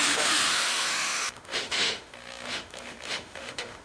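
Cordless drill running a self-tapping screw into the car's sheet metal; its motor whine falls in pitch and stops about one and a half seconds in. Quieter clicks and handling sounds follow.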